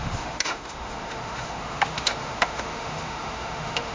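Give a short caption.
Irregular sharp metallic clicks and clinks of hand tools and fingers working the alternator's wiring plug and 10 mm terminal nut, some coming in quick little runs.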